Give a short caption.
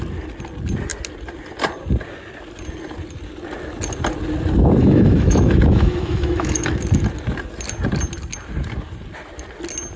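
Mountain bike riding a dirt trail.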